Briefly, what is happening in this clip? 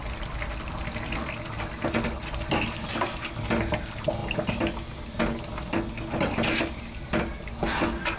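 Green peas and masala gravy sizzling in a pan on the stove, with scattered clicks and scrapes from stirring.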